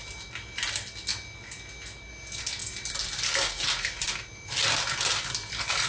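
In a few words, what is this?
plastic bag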